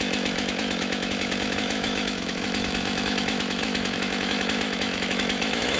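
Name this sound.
chainsaw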